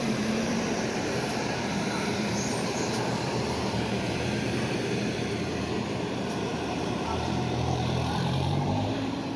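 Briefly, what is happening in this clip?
New Flyer E40LFR electric trolleybus pulling away and driving off.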